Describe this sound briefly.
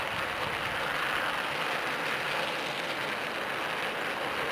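Garden-railroad model train running along its track, heard from a camera riding on it: a continuous rushing rumble of wheels on rail that swells and fades, with a few faint knocks.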